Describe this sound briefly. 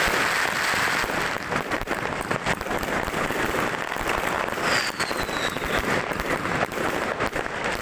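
Fireworks and firecrackers going off all around: a dense, continuous crackle of many overlapping bangs.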